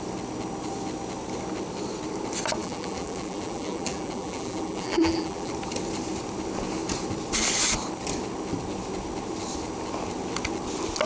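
Pomeranian puppies scuffling in play: a few sharp clicks and taps of paws and claws, and a short rustling scuffle about two-thirds of the way through.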